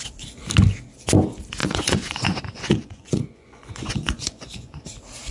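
Irregular rustling and clicking of hands handling plastic-bagged cooler accessories and packaging, with a sharp knock about a second in.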